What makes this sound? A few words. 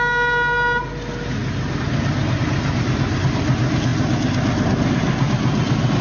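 diesel train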